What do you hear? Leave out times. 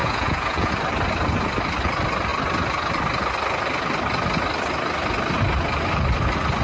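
Scania P230 skip-loader truck's five-cylinder diesel engine idling steadily.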